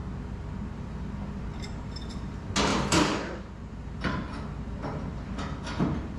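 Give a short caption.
Metal faucet parts and tools knocking and scraping against the sink as the faucet is fitted and adjusted. There are scattered clanks.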